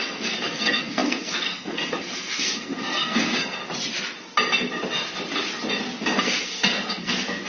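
Steel rods clinking and clanking against house-lifting screw jacks as the jacks are turned, an irregular run of sharp metallic knocks with a ringing edge.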